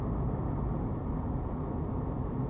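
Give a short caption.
Car interior noise picked up by a windscreen dashcam: the engine and tyres make a steady low drone as the car accelerates.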